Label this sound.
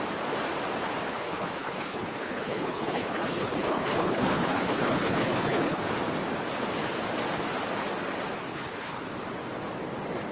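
ocean waves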